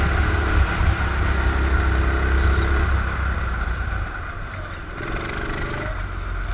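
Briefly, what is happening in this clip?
Go-kart engine heard from on board the kart through a lap, its note rising on the straights and falling back as it slows for corners.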